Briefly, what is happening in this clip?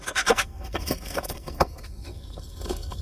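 Metal engine parts and hardware being handled on a wooden workbench.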